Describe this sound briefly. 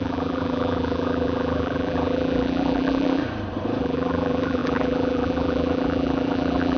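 Yamaha XT250's single-cylinder four-stroke engine running steadily while the motorcycle is ridden along a road.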